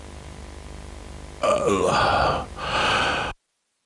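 A man's short, breathy gasp or sigh with a wavering pitch, over faint room hiss; the sound cuts off to dead silence near the end.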